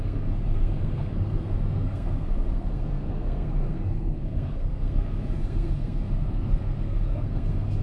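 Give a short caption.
Indesit front-loading washing machine spinning its drum with a steady low motor hum, held at a low spin speed because the load is unbalanced.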